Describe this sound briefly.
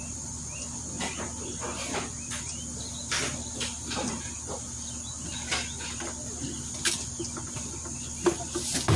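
Crickets chirring steadily in the background, with scattered faint knocks and shuffling.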